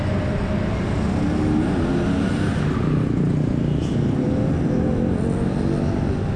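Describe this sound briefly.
Motorcycle riding in road traffic: a steady engine and wind rumble, with engine pitch rising and falling now and then.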